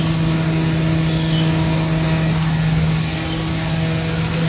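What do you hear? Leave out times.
Steady low hum of a running motor.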